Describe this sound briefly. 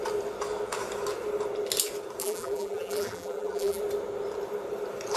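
Metal spoon cracking the caramelised sugar crust of a crème brûlée and scooping into the soft custard: scattered small crisp crackles.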